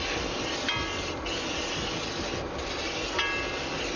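Induction cooker beeping twice as it is switched on and set, with hissing bursts of olive-oil spray from an aerosol can into the pan, over steady background noise.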